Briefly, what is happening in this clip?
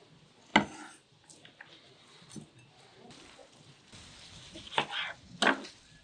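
Scattered sharp knocks and clicks of food and dishes being handled on a wooden table.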